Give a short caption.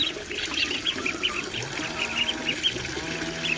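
A flock of goslings peeping continuously, many short high chirps overlapping while they feed, over a steady sound of water running into a small pond.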